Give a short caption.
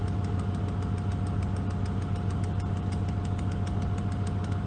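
Diesel-electric locomotive, a GE B36-7 with a V16 diesel, running steadily at a constant low hum with a steady whine above it.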